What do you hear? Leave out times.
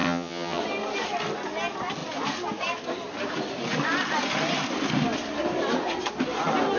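Overlapping chatter of schoolchildren and adults, many voices talking at once with no single clear speaker, with a few light knocks mixed in.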